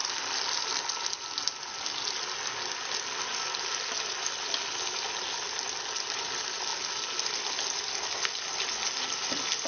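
Hot oil sizzling steadily with small crackles in a nonstick kadai, around a freshly poured wet paste of ground onion, garlic, ginger and red chilli, with whole spices and dried fenugreek leaves frying at its edge.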